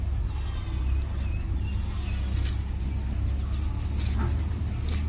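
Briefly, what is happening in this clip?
Crisp, irregular cutting clicks as a bottle gourd is sliced on a boti's curved blade, with birds chirping in the background over a steady low hum.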